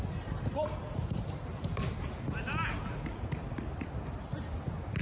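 Three sharp thuds of a football being struck, about two to three seconds apart, the last one near the end the loudest.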